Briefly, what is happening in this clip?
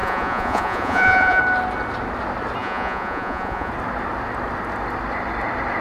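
Dv16 diesel shunting locomotive with its MAN diesel engine running as it moves a string of freight wagons.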